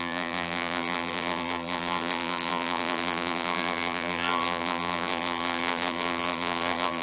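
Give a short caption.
Simpsons Berkeley shaving brush whipping Body Shop Maca Root shaving cream in a bowl: a steady wet swishing and rapid clicking of bristles against the bowl, with a few short squeaks. The lather is still on the dry side.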